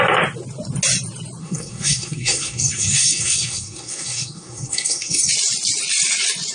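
Red silicone spatula and spoon tossing and mixing boiled noodles with sauced vegetables in a nonstick pan: faint scraping and rustling in two spells, with a sharp knock about half a second in.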